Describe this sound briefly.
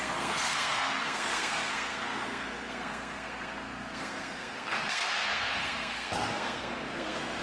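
Hockey skate blades carving and scraping across the ice in quick turns and stops, heard as a series of scraping sweeps.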